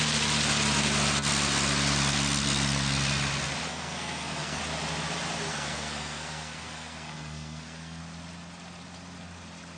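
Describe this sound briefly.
Suzuki Samurai 4x4 revving hard as it drives through deep mud, its engine note rising and falling, with tyres churning and mud spraying.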